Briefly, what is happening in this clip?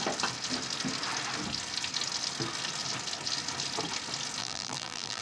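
Scattered light clicks and knocks of seasoning containers being handled, over a steady hiss.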